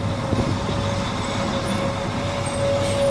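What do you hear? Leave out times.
Fire truck's engine running as it drives, with road and wind noise.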